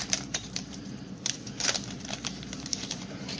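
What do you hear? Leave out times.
Scissors cutting open a foil trading-card booster pack while the wrapper crinkles in the hands: a run of irregular sharp clicks and crackles.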